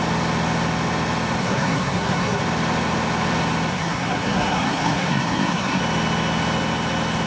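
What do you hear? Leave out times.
American LaFrance tiller fire truck's diesel engine running steadily to power the aerial ladder as it is lowered, with a faint steady whine on top.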